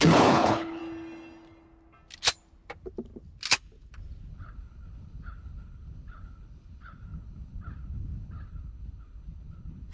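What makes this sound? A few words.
shotgun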